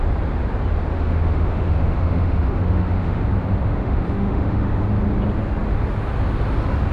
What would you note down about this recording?
Sound from highway, Environmental sounds, Traffic Sound, Please turn up the volume a little, Binaural recordings, Sony PCM D100 + Soundman OKM II